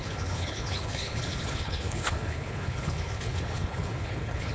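Outdoor ambience: a steady low rumble with faint bird chirps, and one sharp click about two seconds in.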